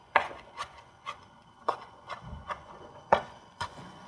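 Chef's knife chopping Italian parsley on a cutting board: about eight separate, unevenly spaced knife strikes, roughly two a second.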